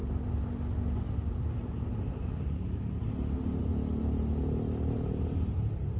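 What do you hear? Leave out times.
Diesel locomotive's engine running as it approaches slowly.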